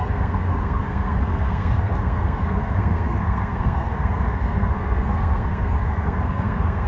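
Steady outdoor background rumble and hiss, with a faint high-pitched chirp repeating about three times every two seconds.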